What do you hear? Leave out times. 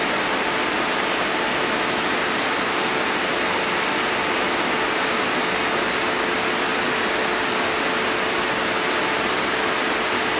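Steady jet-aircraft engine noise on a flight line: an even roar with a constant whine.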